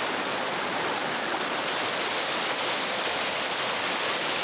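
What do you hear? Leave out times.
Mountain stream cascading over boulders.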